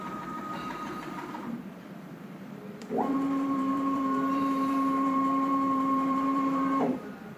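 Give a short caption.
A 3-axis CNC router's axis drive motors whining as the gantry moves.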